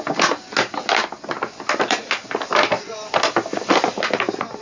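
Paper shopping bag crackling and rustling as a cat pushes its way inside, a rapid, irregular run of sharp crinkles.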